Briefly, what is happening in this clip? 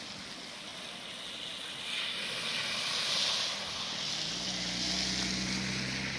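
A BMW saloon driving slowly through a shallow flooded stretch of road, its tyres swishing through the water.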